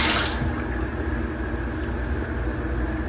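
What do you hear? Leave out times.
Straight razor scraping through lathered stubble in many short, faint strokes, over a steady low hum.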